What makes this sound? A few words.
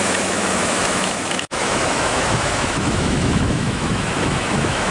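wind and waves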